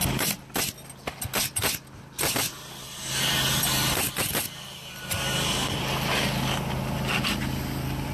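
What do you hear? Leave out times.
Pneumatic coil roofing nailer firing nails through asphalt shingles.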